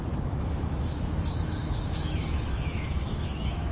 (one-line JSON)
{"title": "Washington Park, South Doctor Martin Luther King Junior Drive, Chicago, IL, USA - Summer Walk 5", "date": "2011-06-18 15:15:00", "description": "Recorded with Zoom H2. An Interactive walk through Washington Pk.", "latitude": "41.79", "longitude": "-87.61", "altitude": "178", "timezone": "America/Chicago"}